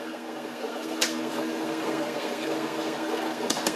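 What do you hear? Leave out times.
Steady mechanical hum of workshop machinery.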